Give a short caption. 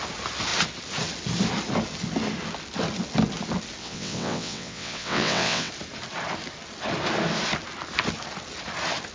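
A sponge soaked in floor-cleaner solution being squeezed and released by hand, giving wet, crackling squishes of suds.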